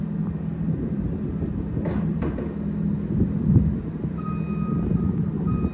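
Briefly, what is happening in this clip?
Truck engine running steadily while pulling a loaded flatbed trailer.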